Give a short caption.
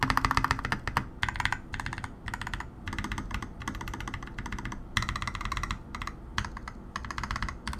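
Fast typing on a mechanical keyboard with lubed Akko CS Ocean Blue tactile switches in a foam-filled GMMK TKL with Tai-Hao keycaps, a dense run of key clacks broken by brief pauses.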